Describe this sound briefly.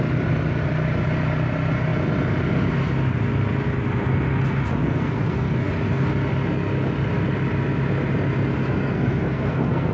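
Quad bike engine running steadily at close range while riding across rough ground, its hum holding a fairly even pitch.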